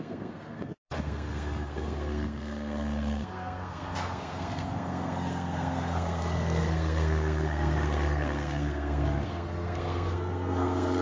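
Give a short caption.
CAP-4 Paulistinha light aircraft's four-cylinder piston engine and propeller droning as it flies past, the pitch falling each time it passes.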